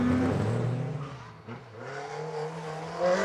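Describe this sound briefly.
Volkswagen Golf rally cars at full throttle, engines revving up and down through gear changes, in clips cut one after another.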